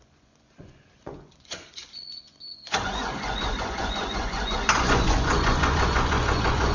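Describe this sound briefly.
A few clicks and knocks, a brief high tone.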